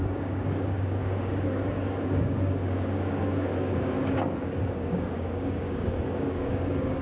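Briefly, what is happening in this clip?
Caterpillar 320D hydraulic excavator's diesel engine running steadily under load as the machine digs and swings, with a low, even drone.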